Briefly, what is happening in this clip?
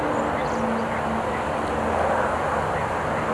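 Steady outdoor background noise with a few short bird chirps.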